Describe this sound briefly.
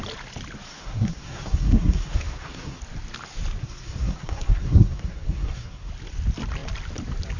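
Water sloshing and splashing around a canoe under way on a river, with paddle strokes and wind rumbling on the microphone; a few louder splashes stand out.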